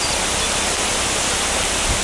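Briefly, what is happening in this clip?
Steady hiss of lawn sprinklers spraying water.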